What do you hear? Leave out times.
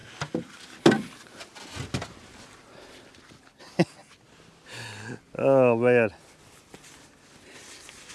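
Scattered knocks and clicks of a man moving about and handling gear in a fishing boat.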